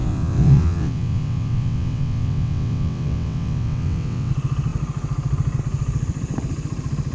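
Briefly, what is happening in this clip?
Senke motorcycle's engine running under way, heard from the rider's seat.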